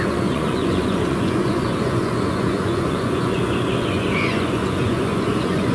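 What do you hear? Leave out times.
Birds calling now and then, short chirps scattered over a steady low background rumble.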